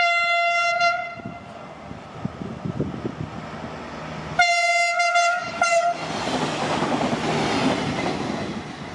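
Horn of a CFR Class 96 Siemens Desiro diesel multiple unit sounding two steady single-note blasts, a short one at the start and a longer one about four and a half seconds in with a brief break near its end, followed by the rising running noise of the train as it approaches.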